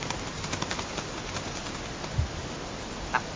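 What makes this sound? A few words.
animal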